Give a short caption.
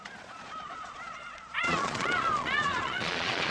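Crows cawing over and over in short rising-and-falling calls.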